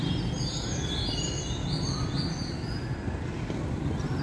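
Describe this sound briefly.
Outdoor street ambience.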